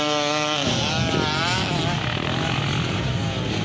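A motocross dirt bike races past at high revs, its loud, steady engine note ending abruptly about half a second in. Fainter dirt-bike engines then rev up and down further along the track.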